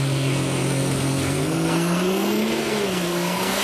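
Dodge Ram pickup's Cummins diesel engine running at steady revs, then revving up about one and a half seconds in, its pitch rising, dipping briefly and rising again. A thin high whine climbs steeply in pitch alongside it.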